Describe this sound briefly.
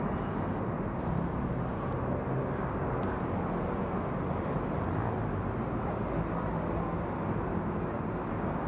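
Dense stream of motor scooters and motorcycles passing close by, their small engines running together in a steady, unbroken drone.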